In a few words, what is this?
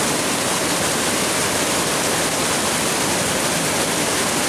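waterfall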